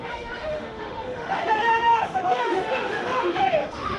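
Several voices talking and calling out at once: spectators and young players shouting during play on a football pitch, louder about halfway through and again near the end.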